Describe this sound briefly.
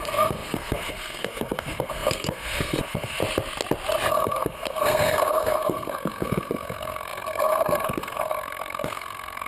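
Paintball markers firing in rapid strings of sharp shots, the loudest from the Mini marker the camera is mounted on. A steady hum runs underneath and swells at times.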